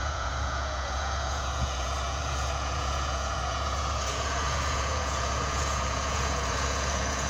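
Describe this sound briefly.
Euro Ford 5880 tractor's diesel engine working under load, pulling a fully opened disc harrow through tilled soil. It is steady and grows gradually louder as the tractor draws closer.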